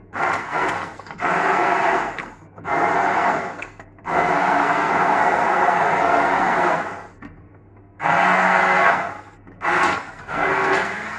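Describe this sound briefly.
Kitchen blender pulsed on and off over and over, puréeing a soft cooked-down tomato and onion sauce.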